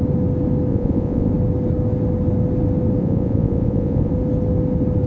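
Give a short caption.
Steady jet-engine and airflow noise heard inside an airliner cabin in flight: an unbroken low rush with a steady tone held above it.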